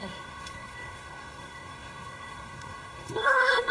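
Steady rain falling, with faint scattered drop ticks. About three seconds in, a loud pitched sound that wavers up and down cuts in over the rain.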